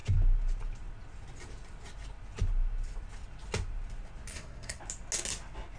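Trading cards and a foil card pack being handled: scattered soft clicks and rustles with a few dull knocks, getting busier in the second half.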